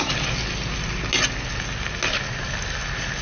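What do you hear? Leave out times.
Food frying and sizzling in a pan, a steady hiss, with about a dozen sharp knocks of a utensil against the pan as it is stirred.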